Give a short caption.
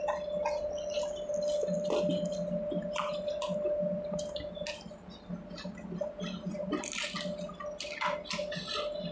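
Close-up eating sounds: wet chewing and lip-smacking as fish curry is eaten by hand, with many short sharp mouth clicks scattered throughout. A steady faint hum runs underneath.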